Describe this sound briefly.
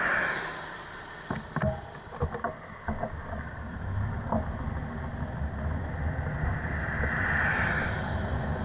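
Steady rumble and wind noise of a bicycle riding along a road, picked up by a camera mounted low on the bike.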